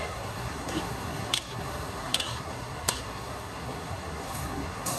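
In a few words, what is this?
food stall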